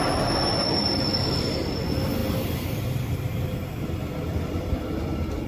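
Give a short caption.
DB class 628 diesel multiple unit rolling into a platform, with a steady low rumble and a high, thin squeal.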